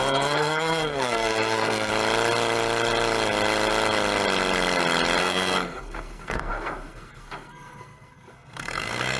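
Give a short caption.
Demolition derby car's engine revving hard under acceleration.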